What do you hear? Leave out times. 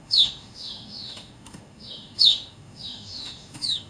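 Pleci Lombok (kecial kuning) white-eye calling vigorously.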